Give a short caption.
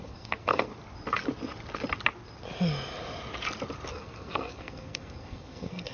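Cut flower stems and dry echinacea seed heads being handled and sorted.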